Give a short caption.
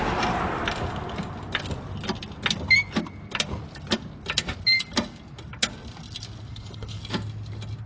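Floor jack being rolled over concrete and worked under a car. Scraping and rolling sounds come first.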